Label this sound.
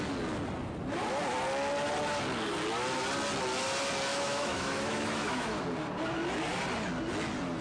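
race car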